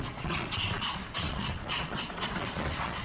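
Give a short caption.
A Pomeranian panting during rough play with a kitten, with irregular short scuffs of paws on a rug.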